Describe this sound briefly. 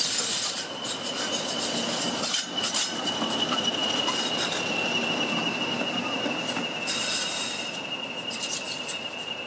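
BR Class 40 diesel-electric locomotive D335 moving slowly past, its English Electric 16-cylinder engine running with a steady high whistle above the rumble.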